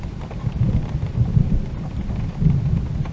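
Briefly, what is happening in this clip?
Thunderstorm.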